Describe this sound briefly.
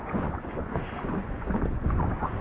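Strong wind rumbling and buffeting on the microphone, over water splashing and lapping around an Intex Challenger K1 inflatable kayak paddled into the wind.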